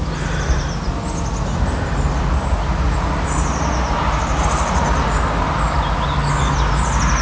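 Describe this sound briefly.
Woodland ambience with birds singing.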